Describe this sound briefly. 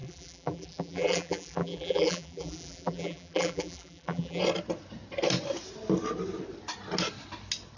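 Long tailor's scissors snipping off excess cotton fabric along a freshly sewn seam: a run of short, irregular cuts and blade clicks.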